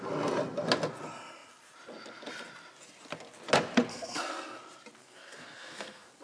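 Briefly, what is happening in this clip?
A compact built-in oven being set into a wooden cabinet housing: a series of knocks and bumps of metal against wood.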